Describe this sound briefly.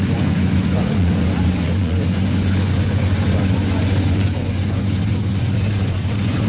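Piston aero engines of WWII propeller fighters running as they taxi, a steady, loud drone.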